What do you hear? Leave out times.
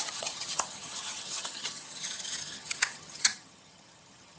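Paper planner page and stickers being handled by hand: a few light taps.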